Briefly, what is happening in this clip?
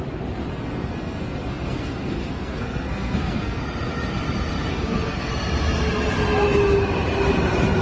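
Nankai 8300 series electric train approaching and running along the platform, growing steadily louder. Under the rumble of wheels on rail, the traction motors whine in several tones that fall slowly in pitch.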